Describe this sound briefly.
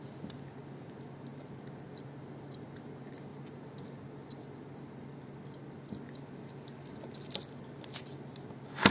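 Hands handling thin nylon fishing line: faint scattered clicks and ticks.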